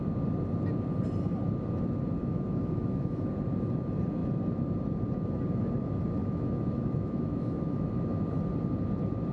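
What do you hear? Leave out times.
Steady cabin noise inside an Airbus A320 during the climb after takeoff: the jet engines' low rumble and rushing air, with a thin steady whine running through it.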